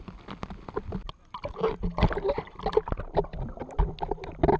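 Water splashing and gurgling around a waterproof action camera as it goes into the water, with many irregular knocks and bubbling. The sound turns dull and muffled near the end as the camera is under water.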